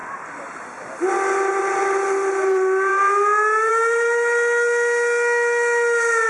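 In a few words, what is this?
steam whistle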